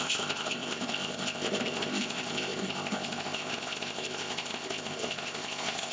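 Old sewing machine driven by a small brass model steam engine, running with a fast, even mechanical clatter.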